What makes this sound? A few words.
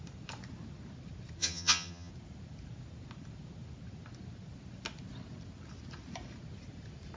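toy handling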